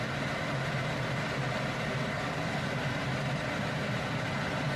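A large stainless steel pot of water boiling hard on a ceramic hob, with a steady bubbling rumble.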